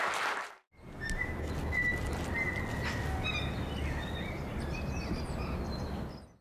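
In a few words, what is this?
applause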